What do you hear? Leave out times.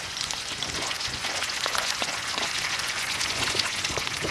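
Onions and sausage slices frying in oil in a camp pan, a steady sizzle with small crackling pops.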